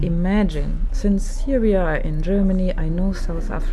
City Library, Hamm, Germany - Rwanda is a women’s country …
The noise of the bus terminal outside the library got a bit overwhelming… so we pulled to chairs in a far away corner of the library and continued with our conversation. Here, Carole tells us about the 1994 Genocide in Rwanda from a woman's perspective…
We are with the actor Carole Karemera from Kigali, Rwanda was recorded in Germany, in the city library of Hamm, the Heinrich-von-Kleist-Forum. Carole and her team of actors from the Ishyo Art Centre had come to town for a week as guests of the Helios Children Theatre and the “hellwach” (bright-awake) 6th International Theatre Festival for young audiences.
Carole’s entire footage interview is archived here:
16 June